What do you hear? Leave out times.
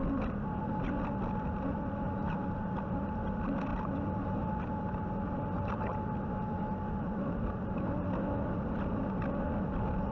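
JCB 55Z mini excavator's diesel engine running steadily, with scattered sharp cracks and knocks.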